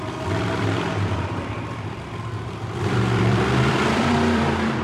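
Monster truck engine revving while the truck holds a nose wheelie on its front wheels; the revs climb and get louder about three seconds in, then ease off near the end.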